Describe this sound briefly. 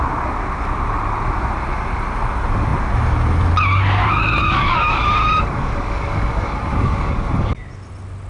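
Street traffic hum with a car passing close.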